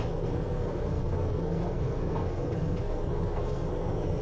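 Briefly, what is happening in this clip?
Steady low mechanical rumble, with a few faint short scratches over it.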